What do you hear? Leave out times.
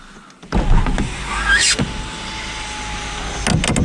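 A few faint clicks.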